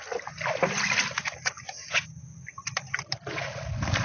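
Water splashing and sloshing, with scattered sharp clicks and knocks; a low rumble builds near the end.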